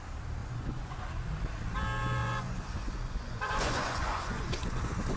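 Traffic rumble at a busy intersection; a car horn blares for about half a second two seconds in. A second short honk comes about 3.4 s in, cut off at once by a loud crunch of a collision, the loudest sound.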